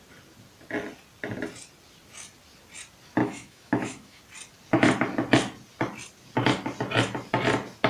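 Scissors snipping through folded stretch (lycra) fabric on a table: a series of short cuts, coming closer together and louder from about four and a half seconds in.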